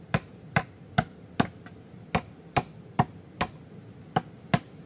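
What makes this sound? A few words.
hand tool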